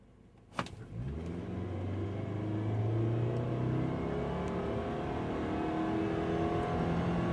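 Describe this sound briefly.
2012 Subaru Impreza 2.0i Sport's 2.0-litre flat-four engine with a CVT, heard from inside the cabin under a full-throttle launch.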